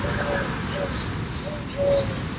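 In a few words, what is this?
breathing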